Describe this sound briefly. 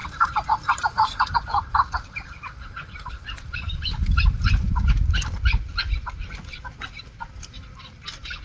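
Chukar partridges calling.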